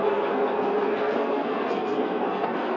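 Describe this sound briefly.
Outlaw Late Model race cars' V8 engines circling the asphalt oval, the engine sound swelling and fading as the cars come past and go around the far side.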